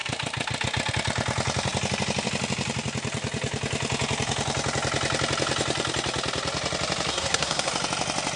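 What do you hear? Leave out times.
Small engine of a two-wheel walk-behind hand tractor running steadily with a rapid, even beat.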